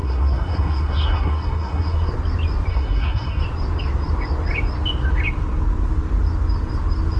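Birds chirping: a high note repeated about four times a second, with scattered short chirps in between, over a steady low rumble. The sound drops away abruptly near the end.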